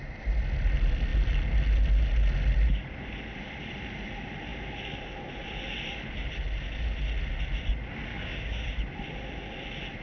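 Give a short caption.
Rushing wind buffeting the microphone in paraglider flight.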